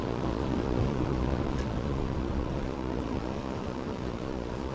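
Steady wind buffeting the microphone over ocean swell washing and breaking against the rocks below.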